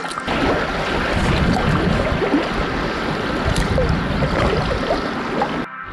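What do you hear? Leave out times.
Kayak paddling through a riffle: rushing, choppy river water around the hull with paddle strokes splashing.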